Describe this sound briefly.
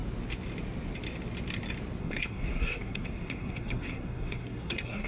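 Via ferrata carabiners clinking against the steel safety cable: scattered light metallic clicks.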